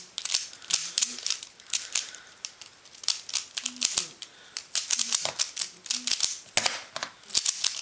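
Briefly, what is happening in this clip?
QiYi Thunderclap v1 3x3 speedcube being turned rapidly one-handed.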